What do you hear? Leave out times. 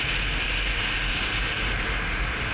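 Wind buffeting a camera mounted on a motorbike moving at road speed, over the steady sound of the bike's engine and tyres.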